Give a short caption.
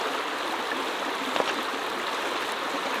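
Creek water rushing steadily, with a few brief faint clicks.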